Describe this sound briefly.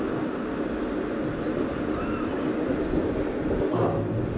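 Machinery of a booster thrill ride running with a steady rumble and hum while the gondola rests at the platform.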